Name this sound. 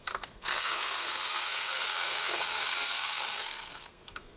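electric ratchet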